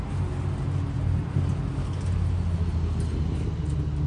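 A steady low engine drone with a deep hum, like a motor vehicle running nearby, holding level throughout. Light rustling of wrapping paper comes over it now and then.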